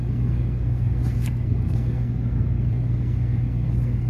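Steady low background hum with a few faint clicks, one near the start and some about one and a half seconds in.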